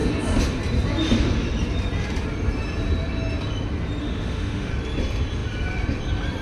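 Passenger train coaches rolling along the platform track: a steady rumble of wheels on rail, with a thin high wheel squeal over it.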